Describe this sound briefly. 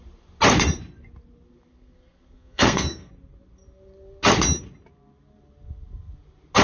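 AR-15 rifle chambered in 7.62x39 fired in single semi-automatic shots.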